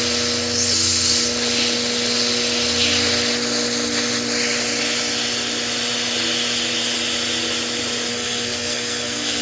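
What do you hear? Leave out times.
Steady electrical hum with a faint hiss from the bench's running hot-air rework station, with a few light handling sounds.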